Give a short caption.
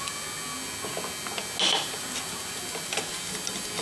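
Brake caliper, pads and bracket being handled on a metal workbench: scattered metal clinks and light taps.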